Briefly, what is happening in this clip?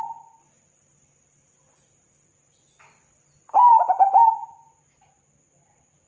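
Zebra dove (perkutut) singing.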